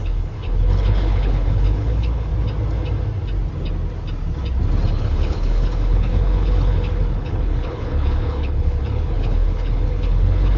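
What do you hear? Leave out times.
Semi truck's diesel engine running, heard from inside the cab while driving, swelling louder at times.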